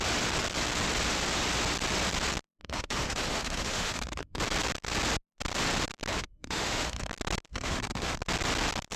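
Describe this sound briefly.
Loud, steady hiss of static from an analog FPV video link's audio channel.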